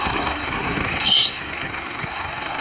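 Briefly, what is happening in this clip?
Tractor diesel engines labouring under load while a Farmtrac 60 pulls a tractor stuck in deep mud.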